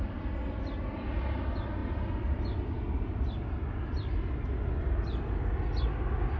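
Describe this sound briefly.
Airbus A330 jet airliner climbing away after takeoff.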